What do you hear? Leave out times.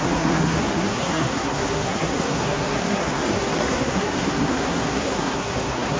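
Ocean surf breaking and washing up a beach in a rough, choppy sea.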